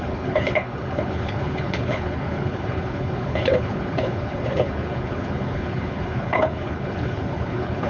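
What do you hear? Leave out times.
A few scattered clinks and knocks of a tin can and a spoon against an electric skillet as canned beans are emptied in, over a steady low background noise.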